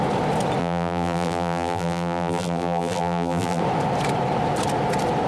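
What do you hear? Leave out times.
Steady droning background noise with many scattered light clicks and taps.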